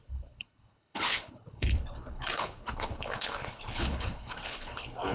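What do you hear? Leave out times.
A sealed trading-card box being torn open by hand: a few faint handling thumps.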